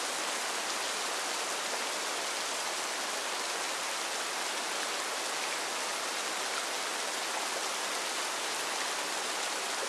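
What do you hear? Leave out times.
Steady rain falling on pavement: an even, unbroken hiss of many drops that neither builds nor lets up.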